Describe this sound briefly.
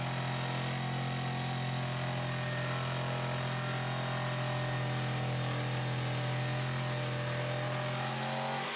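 Corded jigsaw sawing through a wooden framing board.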